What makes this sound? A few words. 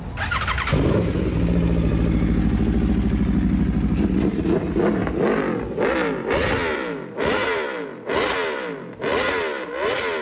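motorcycle engine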